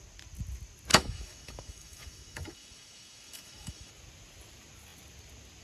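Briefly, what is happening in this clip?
A fillet knife slicing a walleye fillet off the frame on a plastic cutting board: quiet scrapes with a few sharp clicks and knocks of the blade and fish against the board, over a steady high chirring of insects.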